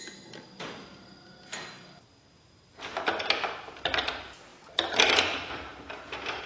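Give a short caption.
Hand-cranked jewellery rolling mill being turned.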